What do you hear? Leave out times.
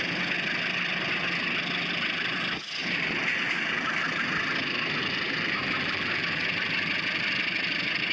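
Diesel train running steadily: a continuous engine note under a loud rushing noise.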